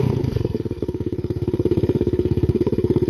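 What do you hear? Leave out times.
A small engine running steadily after a brief gap, its firing pulses rapid and even.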